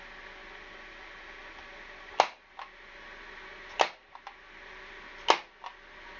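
Staple gun firing three times, about a second and a half apart, fastening carpet to a wooden top; each sharp snap is followed by a lighter click.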